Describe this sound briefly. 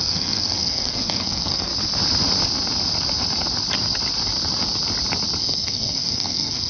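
Steady high-pitched chirring of summer insects.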